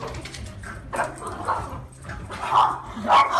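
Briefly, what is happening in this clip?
Puppies barking in play: about a dozen short, sharp barks at irregular intervals, some in quick pairs.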